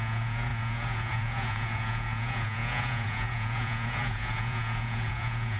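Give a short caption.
Lynx Rave RE 600 snowmobile's two-stroke engine running hard along a bumpy trail, its pitch rising and falling as the throttle comes on and off.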